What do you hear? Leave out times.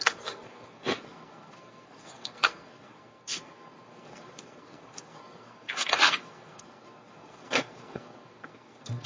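Scattered short metallic clinks, clatters and knocks of steel parts and tools being handled and set down on a steel workbench and bench vise, about ten in all.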